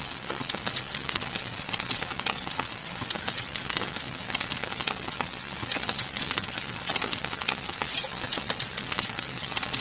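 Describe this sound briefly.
Steady rain mixed with a crackling fire, with frequent small pops and snaps over the even hiss of the rain.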